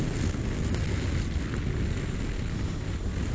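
Honda NC700X's parallel-twin engine running as the motorcycle is ridden along, mixed with wind rushing over the microphone. A steady low rumble with no change in pitch.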